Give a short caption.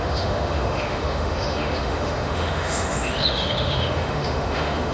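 Small birds chirping and calling in short, high notes scattered throughout, over a steady low rumble.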